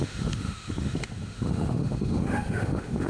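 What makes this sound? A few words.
model airplane motor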